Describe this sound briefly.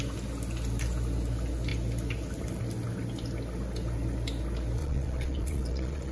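Batter-coated chicken strips deep-frying in oil in a pan: a steady bubbling sizzle with scattered crackles and pops, over a low steady hum.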